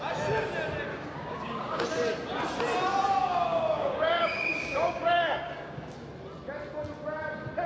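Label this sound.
karate fight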